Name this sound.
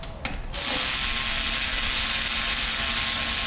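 cordless drill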